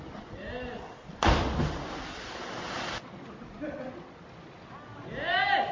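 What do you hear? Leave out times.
Cliff divers hitting the sea below a high rock ledge: three short bursts of rushing splash noise. Distant shouts and cheers come from the group on the cliff.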